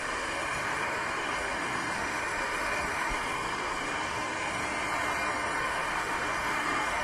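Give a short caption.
Handheld electric blower running steadily: an even rushing hiss with a faint hum under it.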